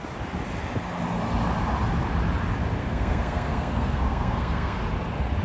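Road traffic: a motor vehicle's engine running close by, a steady low hum that sets in about half a second in, over the general noise of passing cars.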